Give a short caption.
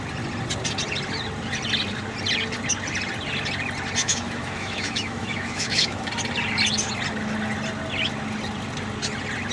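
Pet budgerigars chirping and chattering in a cage.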